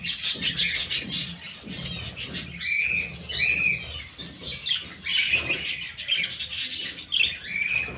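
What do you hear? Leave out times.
Budgerigars chattering without pause: a busy warble of chirps and short sharp calls from several birds at once.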